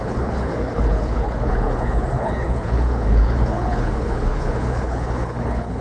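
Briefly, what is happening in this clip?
Busy city intersection: cars and SUVs driving through over a steady low traffic rumble.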